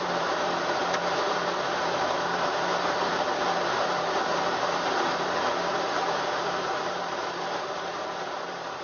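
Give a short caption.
Twin turboprop engines and propellers of a CalFire S-2T air tanker running steadily at low power on the ground, heard inside the cockpit as an even drone with a steady low hum.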